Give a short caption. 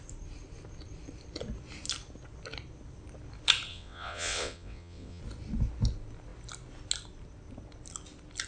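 Person eating black forest cake: bites and soft, wet chewing with irregular mouth smacks and clicks.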